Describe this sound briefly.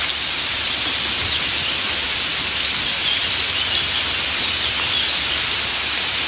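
Steady hiss of rain falling, with a low rumble underneath.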